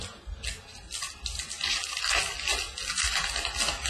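Baseball trading cards being handled and flipped through: a dense run of rustling and light clicking as the cards slide over one another and are flicked aside.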